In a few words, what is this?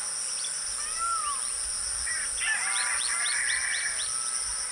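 tern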